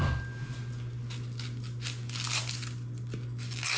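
Dry onion skin being peeled and torn off, a few soft papery crinkles and rips, the loudest near the end. It opens with a brief metallic clink that rings for a moment, over a steady low hum.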